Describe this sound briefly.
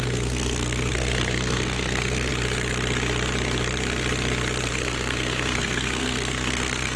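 Straight-piped Ford 7610 tractor's four-cylinder turbo diesel running steadily while pulling a level bar across tilled soil.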